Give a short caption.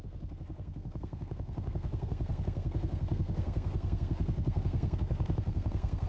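Helicopter rotor chop.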